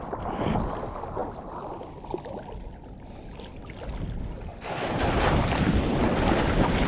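Ocean water splashing around a surfer paddling for a wave; about four and a half seconds in, a sudden loud rush of moving water and wind on the microphone, as when the wave is caught and ridden.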